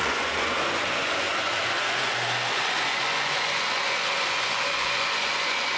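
Toyota GR Corolla's 1.6-litre turbocharged three-cylinder engine running under load on a chassis dyno, its wheels spinning the rollers. The engine is mixed with a loud, steady rush of tyre and roller noise that holds one level and cuts off suddenly at the end.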